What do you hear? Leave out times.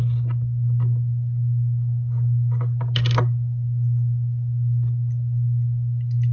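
A steady low hum, with scattered light crinkles and clicks of a plastic zip bag being handled and squeezed to mix what is inside.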